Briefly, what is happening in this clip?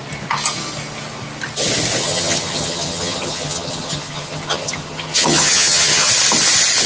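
Chopped onions frying in oil in a non-stick kadai, sizzling, while a wooden spatula stirs and knocks against the pan.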